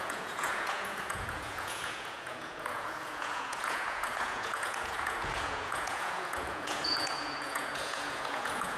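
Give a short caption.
Table tennis balls clicking off bats and tables in quick, irregular runs of strokes during rallies, with several tables in play.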